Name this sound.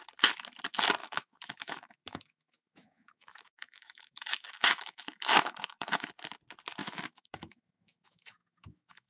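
card pack wrapper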